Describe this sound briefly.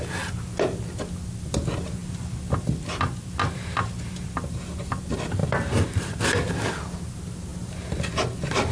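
Chef's knife slicing an onion on a plastic cutting board.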